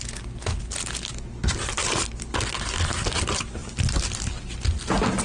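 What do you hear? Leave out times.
Plastic shrink wrap being torn and peeled off sealed trading-card boxes and crumpled by hand, in irregular crackling rips. A couple of low thumps come as the boxes are handled.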